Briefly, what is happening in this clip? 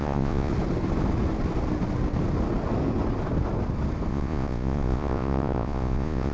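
KTM 1290's V-twin engine under way at riding speed.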